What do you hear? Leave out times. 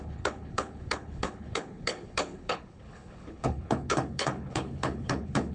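Hammering on wooden formwork.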